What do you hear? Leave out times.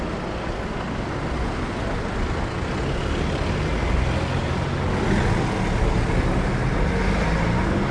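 Road traffic on a city street.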